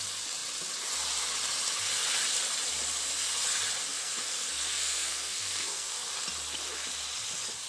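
Water splashed into hot oil and masala in a kadai, sizzling and hissing hard as a slotted spoon stirs the fried eggs through it. The hiss swells about a second in and eases off near the end.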